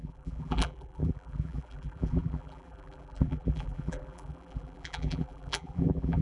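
A spanner tightening a nut on the cement mixer's sheet-steel motor housing: irregular metallic clicks and knocks, with a few sharper clicks about a second in and again near the end.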